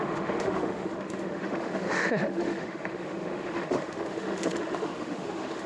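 Fat-tire electric bike coasting on a dirt track: the rear freewheel ticks rapidly as the wheels turn without pedaling, over the rolling noise of the tyres.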